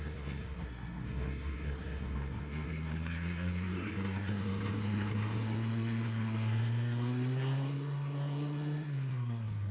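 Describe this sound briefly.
Rock crawler's engine revving hard under load on a steep sandy climb, the revs rising and falling again and again.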